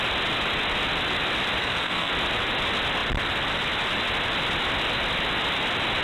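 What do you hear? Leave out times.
Loud, steady static hiss from a dashboard recorder's audio.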